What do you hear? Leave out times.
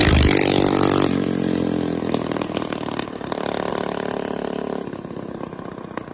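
Two minibikes with 6.5 hp Predator single-cylinder engines, a Rupp and a Coleman, running side by side under power as they approach.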